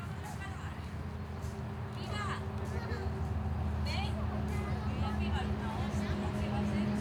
Soundscapes > Urban
Almazora Park
Children playing in a park in Almazora, Castellòn in the afternoon surrounded by nature.